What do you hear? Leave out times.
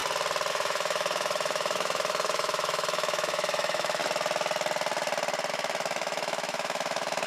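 Small Wheel Horse garden tractor engine running steadily as the tractor drives.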